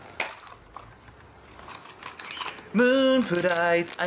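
Plastic blind-box packaging being opened and handled, with soft crinkles and one sharp click about half a second in. From about three seconds in a man's voice sings loud held notes that step down in pitch.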